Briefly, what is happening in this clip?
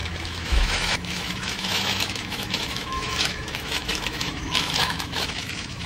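Thin plastic food bags and a plastic glove crinkling and rustling faintly in short, irregular spells as hands handle lettuce and tomato slices.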